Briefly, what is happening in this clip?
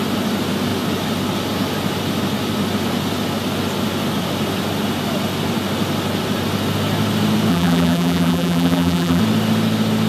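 Light single-engine propeller plane's engine and propeller droning steadily, heard inside the cabin on final approach.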